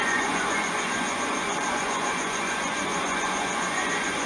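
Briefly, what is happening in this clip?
Steady low hiss of a consumer camcorder's tape and built-in microphone picking up a quiet night.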